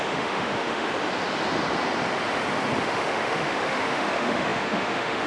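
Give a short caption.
Strong spring-storm wind blowing steadily over the microphone, an even rushing roar.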